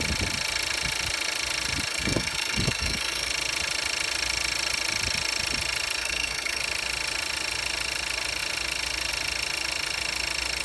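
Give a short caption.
Audi A3's 1.4-litre (1395 cc) TFSI turbocharged petrol four-cylinder idling steadily, heard close up under the bonnet, with a steady high-pitched whine over the engine note.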